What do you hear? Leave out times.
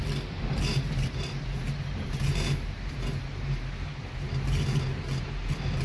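Riding an open chairlift: a steady low rumble and hiss from the moving lift and open air, with a few brief rustles.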